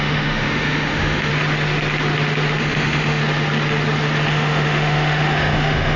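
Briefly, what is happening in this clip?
N scale model trains running on the layout.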